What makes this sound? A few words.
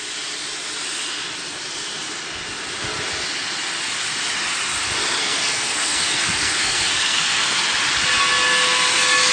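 steam locomotive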